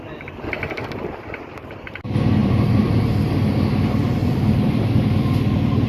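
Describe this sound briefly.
Train running at speed, heard from inside a coach.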